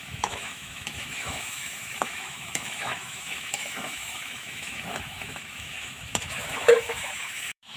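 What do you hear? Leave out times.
Chicken pieces sizzling in oil and masala in a cast-iron pan while a metal spatula stirs them, scraping and clicking against the pan.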